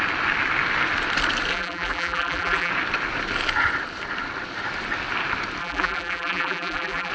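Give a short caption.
Electric bike riding fast along a forest dirt track: a steady rush of tyre and wind noise with light clicks and rattles.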